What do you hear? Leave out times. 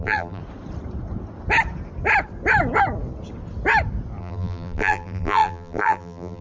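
A dog barking over and over.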